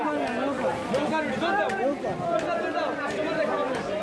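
Several people talking over one another at once, a steady babble of voices, with a few short sharp knocks.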